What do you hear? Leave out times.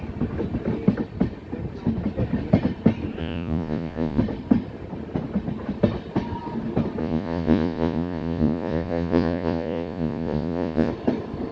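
Train wheels clattering over the rail joints as the train runs along, a dense, uneven clack that goes on without a break.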